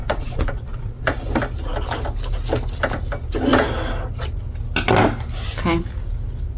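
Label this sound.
sewing machine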